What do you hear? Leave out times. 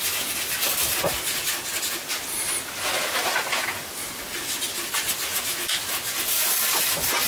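Plastic squeegee rubbing self-adhesive vinyl furniture foil down onto a wooden panel: faint, uneven scraping strokes.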